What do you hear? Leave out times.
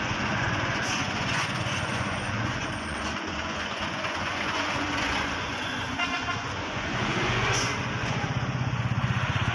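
Heavy traffic of trucks and cars crawling past at close range.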